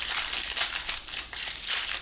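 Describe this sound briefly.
Gold metallic-foil trading-card pack wrapper being torn open and crinkled by hand: a run of irregular crackles.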